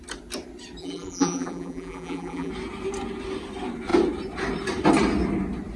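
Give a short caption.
Traction elevator in operation.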